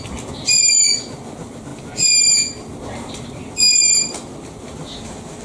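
Cockatiel giving a short, clear whistled call four times, about one and a half seconds apart, each call held at one pitch.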